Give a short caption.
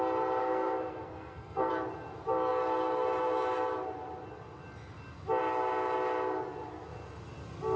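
Amtrak GE Genesis diesel locomotive sounding its horn in a series of blasts for a grade crossing.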